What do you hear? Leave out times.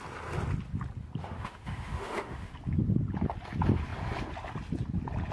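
Muddy water sloshing and splashing as a hoe is dragged through shallow mud in repeated strokes.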